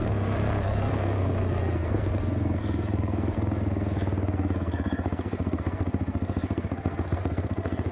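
ATV engine dropping to low revs right at the start, then running with a rapid, uneven exhaust beat that becomes more pronounced about halfway through.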